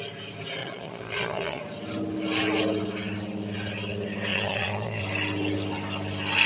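Light single-engine propeller plane flying overhead, its engine a steady drone that grows louder about two seconds in.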